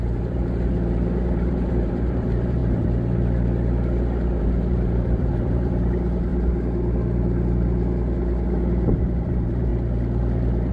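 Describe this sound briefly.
Large river passenger ferry under way, its diesel engines running with a steady deep hum and a rush of air and water.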